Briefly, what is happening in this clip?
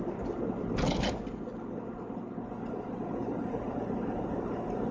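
Steady road noise inside a moving car, the hum of tyres and engine while cruising.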